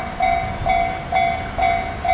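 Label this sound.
level crossing bell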